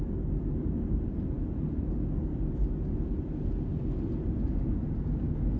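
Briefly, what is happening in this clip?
Steady low rumble of tyre and road noise, heard from inside a car driving at highway speed into and through a long road tunnel.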